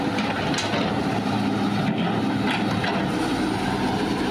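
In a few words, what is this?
excavator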